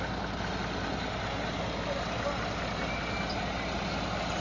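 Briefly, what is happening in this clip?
Heavy diesel engine idling steadily, with men's voices in the background.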